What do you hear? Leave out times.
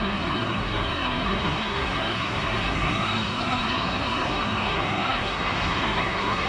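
Boeing 767-300's twin turbofan engines running at low taxi thrust, a steady rushing noise with a high whine on top.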